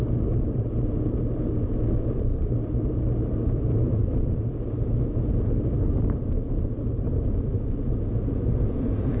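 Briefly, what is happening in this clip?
Mountain-bike riding noise: a steady low rumble of wind on the microphone and tyres rolling over the ground.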